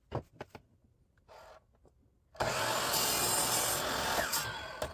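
A few light knocks, then a power miter saw cutting through a pine framing board for about two seconds, starting abruptly and tailing off as the blade winds down.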